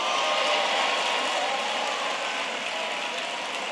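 Part of a seated audience applauding, a steady patter of clapping that slowly tapers off.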